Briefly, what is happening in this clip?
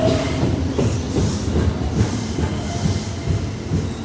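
JR West Kansai Airport Rapid electric train pulling out of the platform. Its motors give a whine that rises slightly in pitch as it speeds up, over a rumble and clatter of wheels on rail.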